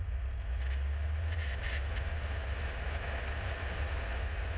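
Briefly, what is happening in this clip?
Car driving at speed: a steady low rumble of tyres on the road, with wind noise.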